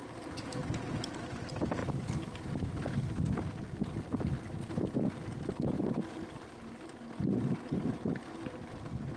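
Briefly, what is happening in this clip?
An e-bike being ridden, heard close up: a steady electric motor hum with scattered rattles and knocks from the bike over the road.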